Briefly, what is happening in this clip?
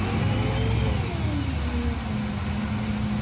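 Karosa B 961E articulated city bus heard from inside the passenger cabin while under way.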